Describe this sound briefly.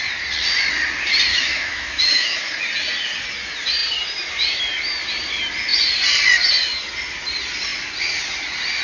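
Many birds calling at once: a continuous chatter of short, overlapping calls with no pause, a few louder calls standing out here and there.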